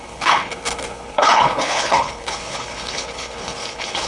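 Small bagged printer accessories being handled and set down on a desk: a light knock, then a sharper clatter about one and a half seconds in with a smaller one after it, followed by faint rustling of plastic packaging.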